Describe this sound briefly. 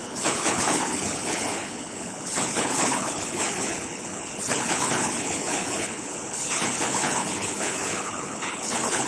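Automatic corrugated box partition assembly machine running.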